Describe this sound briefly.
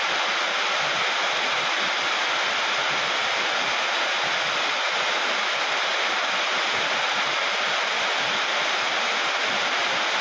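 Heavy rain on a sheet-metal roof: a dense, steady hiss of drops with no let-up and no thunder.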